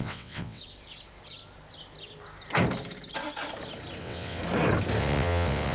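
Birdsong chirping, then a van door slamming shut about three seconds in, followed by the post van's engine starting up and running as it pulls away.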